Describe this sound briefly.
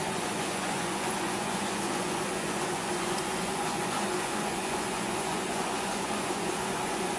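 Aquarium aeration and filtration running: a steady hum with a constant bubbling hiss from air rising through the tank.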